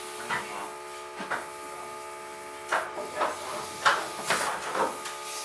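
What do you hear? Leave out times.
Air compressor running steadily, with scattered sharp knocks and clatters of work on a wooden frame.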